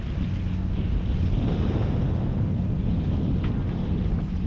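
Wind buffeting the microphone over the wash of water along the hull of a sailboat under sail with its engine off.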